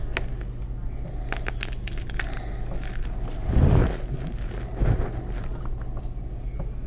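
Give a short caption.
Bare hands squeezing and crushing gym chalk chunks and powder: a continuous run of dry, crunchy crackles and crumbling.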